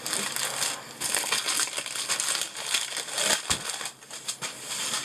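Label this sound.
plastic packaging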